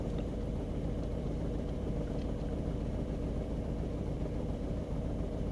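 Seat Ibiza's three-cylinder petrol engine idling roughly, heard from inside the cabin as a steady low rumble. It is running on two cylinders because cylinder 1 is misfiring.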